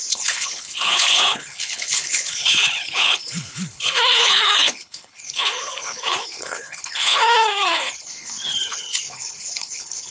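Dalmatian dogs whimpering during whelping: about five short, wavering cries that fall in pitch, the loudest about four and a half seconds in.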